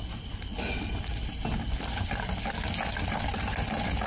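Wire whisk stirring thick cake batter in a glass bowl: rapid, irregular clicking of the wires against the glass and through the wet batter, starting about a second in and getting busier.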